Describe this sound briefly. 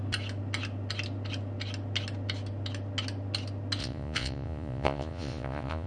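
Kitchen knife cutting green peppers and cucumber on a hard cutting board.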